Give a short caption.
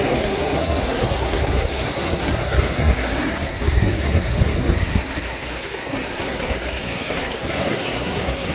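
Black Sea waves washing onto a sandy shore and rocks.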